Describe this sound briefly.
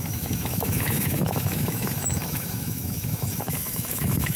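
Specialized Turbo Levo e-mountain bike rolling fast down a dirt singletrack. Its tyres rumble over the ground, and the frame, chain and suspension rattle with many quick knocks over bumps and roots.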